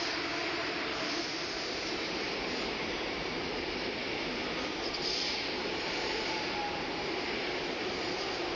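ICE 2 (DB Class 402) high-speed train cars rolling past close by along the platform: a steady, loud rumble of wheels and running gear with a faint hum underneath.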